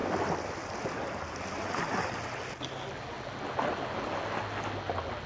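Steady outdoor rushing noise, like wind or surf, with a low steady hum underneath and faint voices now and then.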